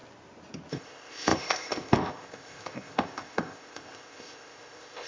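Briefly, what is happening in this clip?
A replacement exterior door handle knocking and scraping against the door's sheet-metal opening as it is pushed and worked into place. There are scattered light clicks and knocks.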